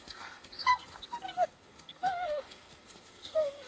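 Gray wolf whining: a string of about five short, wavering whimpers, each sliding down in pitch.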